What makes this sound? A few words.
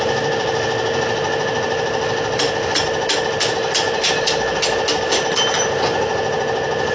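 hammer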